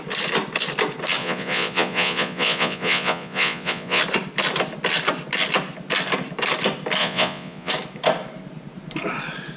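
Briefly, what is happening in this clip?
Hand ratchet clicking in quick runs of sharp clicks as it drives the screws holding the motorcycle's ECU and backrest bracket.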